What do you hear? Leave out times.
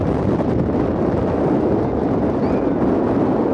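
Wind buffeting the microphone, a steady rumbling noise.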